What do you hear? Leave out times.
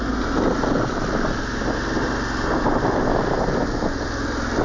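Motorcycle engine running steadily while riding, with wind buffeting the microphone.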